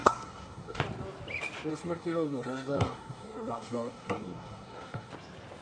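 A nohejbal ball being kicked and bouncing on a clay court during a rally: about four sharp knocks spread over a few seconds, with faint voices calling in between.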